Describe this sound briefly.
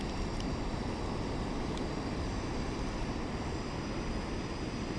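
Steady low rumbling background noise, beach wind and surf on an open microphone.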